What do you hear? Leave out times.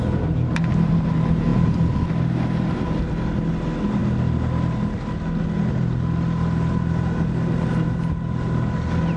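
Outboard motor on an aluminium fishing boat running steadily, a constant low drone with a faint higher whine over it.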